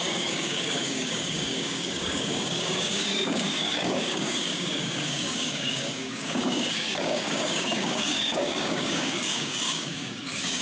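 Radio-controlled monster truck driving on a concrete floor: a steady high whine of its motors and gears that rises and falls with the throttle, with a few knocks as it runs over the track.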